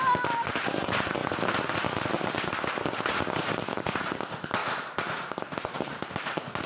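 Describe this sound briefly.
Firecrackers going off on the ground in rapid succession, a dense, unbroken crackle of bangs that keeps going the whole time.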